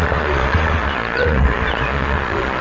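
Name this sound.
warning siren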